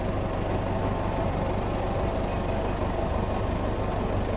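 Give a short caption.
Old forklift's engine running steadily as the forklift is driven.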